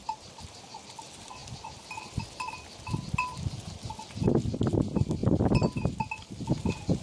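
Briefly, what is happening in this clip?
Bells on a grazing goat herd clinking irregularly.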